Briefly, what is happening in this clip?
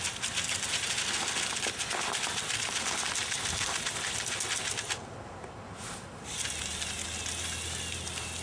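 Remote-controlled LEGO Technic bulldozer driving and turning.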